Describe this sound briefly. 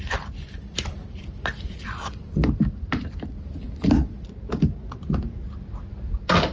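Hands scooping glitter slime out of small plastic tubs into a plastic bowl: irregular soft sticky crackles, clicks and crinkles of slime and plastic, with quiet gaps between them.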